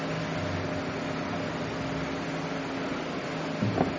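Steady background room noise: a low, even hum with hiss, the kind a fan or air conditioner makes.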